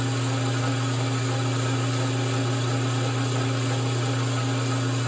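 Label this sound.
lathe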